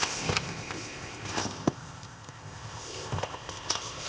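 Phone handling noise as the camera is moved around a truck cab: rubbing and rustling with scattered clicks and knocks, over a low steady hum that stops about two and a half seconds in.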